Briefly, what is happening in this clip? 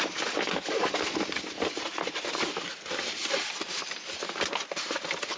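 Plastic wrapping crinkling and rustling as a rolled bundle of bedding is handled and unwrapped, with scattered sharp taps and knocks.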